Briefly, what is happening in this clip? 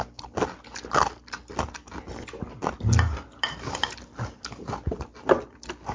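People eating at a table: chewing and crunching food, with irregular clicks of chopsticks against bowls and dishes.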